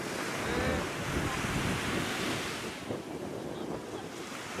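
Small waves washing onto a sandy shore, with wind rushing over the microphone.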